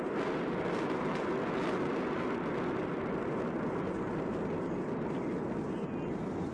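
Loud, steady rumble of high-rise towers collapsing in a controlled demolition, a dense low noise with no separate blasts.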